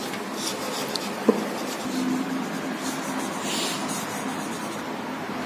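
Felt-tip marker scratching across drawing paper in short strokes, with one sharp click about a second in.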